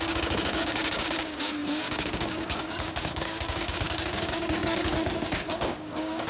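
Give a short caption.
A drift car's engine is held at high revs while its tyres squeal and skid on the tarmac.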